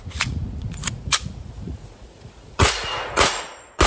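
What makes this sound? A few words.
pistol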